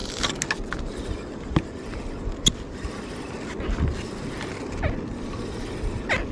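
Steady low rumble of a fishing boat's engine running, with a few short sharp clicks and knocks scattered through it.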